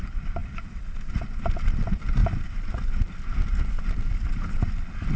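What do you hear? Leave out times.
Downhill mountain bike riding fast over a rough dirt trail: a steady heavy rumble of wind on the chest-mounted GoPro and tyres on the ground, with frequent clicks and knocks as the bike rattles over the bumps.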